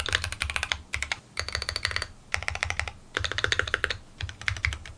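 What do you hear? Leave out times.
Typing on a Keychron Q2 65% aluminium custom mechanical keyboard built with an FR4 plate, Kilmat dampener and tape mod, with stock Mode Reflex switches. Rapid, steady keystrokes come first.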